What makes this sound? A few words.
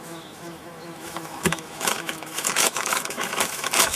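plastic packaging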